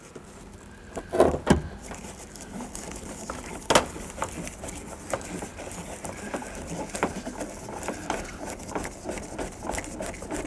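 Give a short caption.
Hand screwdriver driving screws through a flip-down DVD monitor's mounting bracket into a minivan headliner: scattered small clicks, scrapes and light knocks.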